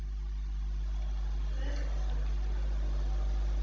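Steady low hum and rumble from the microphone and sound system, growing slightly louder, with faint indistinct sounds from the room.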